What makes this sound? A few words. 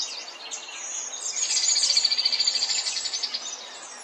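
bird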